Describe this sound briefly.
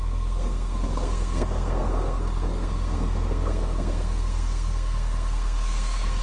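Piper PA-28-140 Cherokee's four-cylinder Lycoming engine and propeller running steadily, heard from inside the cockpit.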